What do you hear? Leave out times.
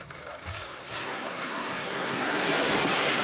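A Nissan Patrol SUV driving through waterlogged, muddy ruts, its tyres throwing mud and water in a loud rushing, splashing noise.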